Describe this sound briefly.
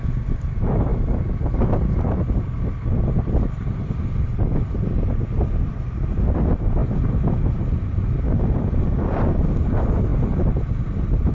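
Wind rushing over the microphone of a moving vehicle, over a steady low rumble from the ride.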